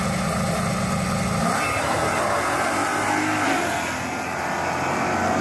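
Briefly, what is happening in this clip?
A drag car's engine revved up and held at a steady high pitch on the starting line.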